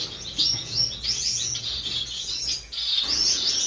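Many caged Gouldian and Bengalese finches chirping together: a continuous chorus of short, high calls overlapping one another.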